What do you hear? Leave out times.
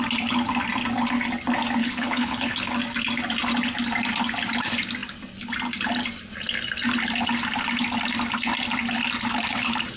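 Kitchen faucet running in a thin stream, water splashing onto a plate and over a bathing sun conure.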